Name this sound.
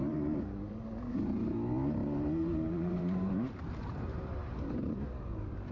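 dirt bike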